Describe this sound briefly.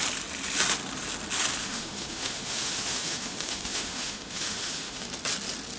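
Clear plastic wrapping crinkling and crackling in irregular bursts as it is pulled open and off a squishy toy.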